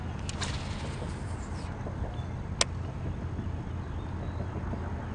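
A cast with a baitcasting fishing reel: a click as the spool is released, then the spool whirring as line pays out for about a second, sliding down in pitch as it slows, and a sharp click about two and a half seconds in as the reel is engaged. A steady low rumble runs underneath.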